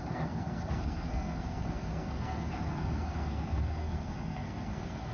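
Heavy engine running with a low, steady rumble, a little louder in the middle, at a hydraulic truck dump as the tilted platform carrying a tractor-trailer lowers back toward level.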